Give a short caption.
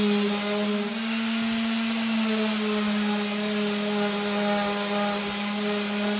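Makita random orbital sander running steadily, heard quietly: a low motor hum with a thin high whine, its pitch wavering slightly as it works along the edge of the wood.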